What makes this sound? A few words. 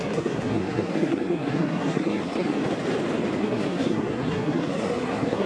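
freight train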